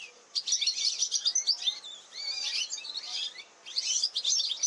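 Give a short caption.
Red siskin × canary hybrid singing: long phrases of rapid, twittering high notes, broken by a few short pauses.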